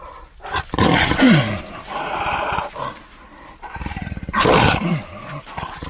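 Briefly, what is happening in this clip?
Jaguar roaring.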